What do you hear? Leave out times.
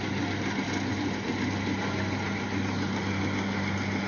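Rice combine harvester's diesel engine and threshing machinery running steadily, a constant hum under a dense mechanical clatter.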